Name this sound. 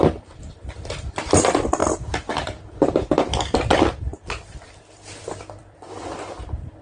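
plastic packaging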